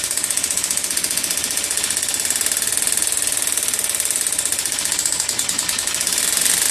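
Flex-shaft hammer handpiece rapidly tapping a ring's channel setting: a fast, even rattle of metal-on-metal strikes, many per second, growing a little louder near the end. It is peening the channel wall down to tighten a reset diamond on the side where it sat a little high.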